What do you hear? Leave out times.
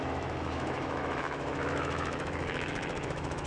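Robinson R44 helicopter's main rotor and piston engine flying by close, a steady rhythmic rotor beat.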